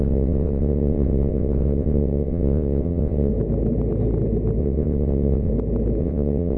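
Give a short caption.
Diamond DA40 light aircraft's engine and propeller running steadily as the plane taxis, heard from inside the cockpit.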